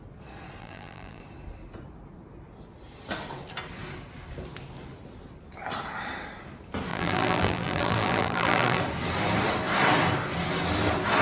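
A man breathing hard through a set of Smith-machine bench press reps with a 100 kg bar: quiet at first with a single sharp clack about three and a half seconds in, then loud, forceful breaths from about six and a half seconds in, swelling roughly once a second with each rep.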